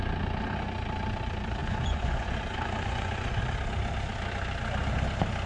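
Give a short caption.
Mahindra Bolero 4x4's turbo engine running steadily under load as the vehicle crawls up a rocky dirt trail, with scattered small clicks of stones under the tyres.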